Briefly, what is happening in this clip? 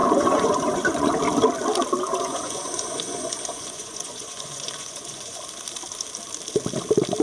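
Scuba diver's exhaled bubbles from the regulator, heard underwater.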